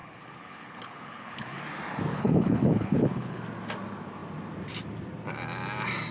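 Cabin sound of a moving 2003 Toyota Camry, with engine and road noise building over the first two seconds. A cluster of loud, low thumps comes about two and a half seconds in.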